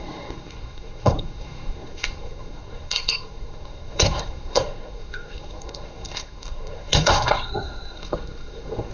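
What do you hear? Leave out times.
A ladle clinking and scraping against a stainless steel pot and a ceramic bowl as soup is dished up. The clinks come at irregular moments, and a few louder ones ring briefly.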